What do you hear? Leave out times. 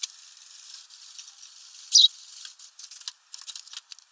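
Eurasian tree sparrows pecking at sunflower seeds on a feeder tray: scattered light taps and clicks.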